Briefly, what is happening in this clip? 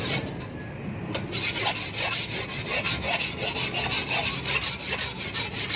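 Hand sharpening stone scraped in quick back-and-forth strokes along the steel edge of a shovel blade, a steady rasping grind.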